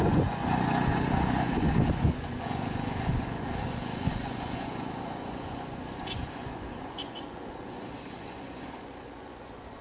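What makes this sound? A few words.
car engine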